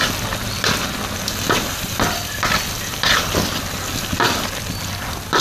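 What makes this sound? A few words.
spatula on wok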